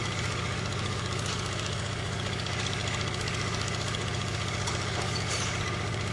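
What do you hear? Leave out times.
An engine idling steadily.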